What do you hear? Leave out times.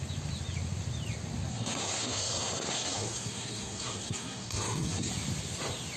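Sliced tomatoes sizzling in hot oil on top of browned, spiced chicken in a frying pan.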